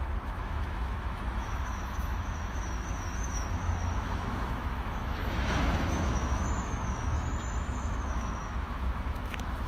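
Freight train of covered wagons rolling along the track, a steady low rumble that swells briefly about five and a half seconds in.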